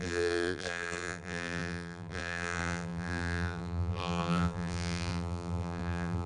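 A man's ragged, distressed gasps and breaths, several carrying a short voiced moan that falls in pitch; the loudest comes about four and a half seconds in.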